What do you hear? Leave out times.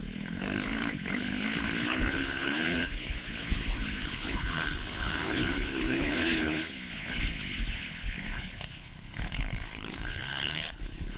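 Motocross dirt bike engine revving up and dropping back over and over.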